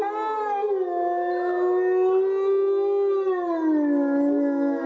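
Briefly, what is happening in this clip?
Gray wolves howling in chorus: several long howls at different pitches overlap, each sliding up and down.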